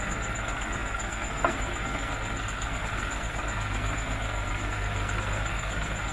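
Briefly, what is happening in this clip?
Diesel engines of a Doosan DX55 excavator and a dump truck running steadily.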